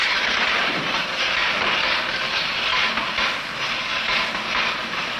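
Mechanical fright apparatus running, with a loud hissing rattle and irregular clattering clicks. It is built to frighten a baby monkey.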